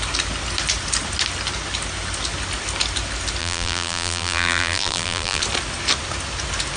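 A cat crunching dry kibble from a bowl: faint, irregular crunches.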